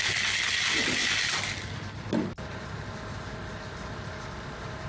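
Ice rattling hard in a metal cocktail shaker as an espresso martini is shaken, stopping about 1.5 s in. A bit over 2 s in comes one sharp metallic knock, typical of the tin being struck to break its seal.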